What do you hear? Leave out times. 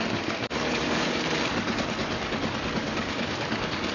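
Toko 810 small offset printing press running at speed, a rapid, steady mechanical clatter as it feeds and prints sheet after sheet.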